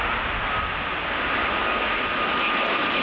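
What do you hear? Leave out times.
Airliner's engines heard passing by.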